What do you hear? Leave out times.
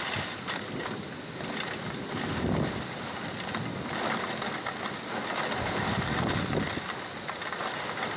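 Violent thunderstorm: a heavy downpour making a steady rushing hiss, broken by frequent sharp cracks and bangs of thunder.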